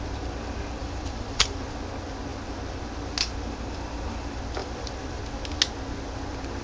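Small plastic toy parts of a B-Daman clicking as they are handled and fitted together: three sharp clicks about two seconds apart among lighter ticks, over a steady low hum.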